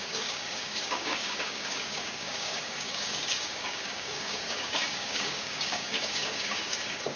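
A water tap running while hands are washed under it, with splashing; the water stops near the end.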